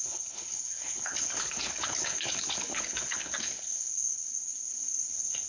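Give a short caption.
Close handling noise of work on the part.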